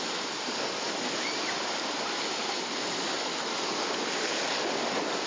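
Ocean surf: waves breaking and washing through shallow water, a steady rushing noise.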